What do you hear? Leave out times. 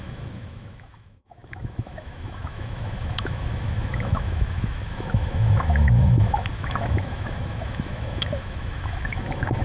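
Muffled underwater sound through a point-and-shoot camera sealed in a plastic underwater bag: a steady low rumble of moving water with frequent sharp clicks and knocks.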